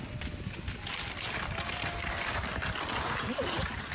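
Skis scraping and hissing over hard, slushy snow, loudest from about a second in. A few bird calls are heard faintly near the end.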